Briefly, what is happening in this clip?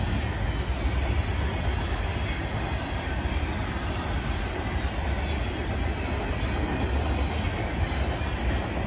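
Freight train cars rolling past.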